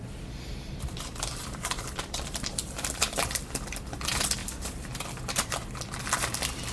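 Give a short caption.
Football trading cards being handled by hand.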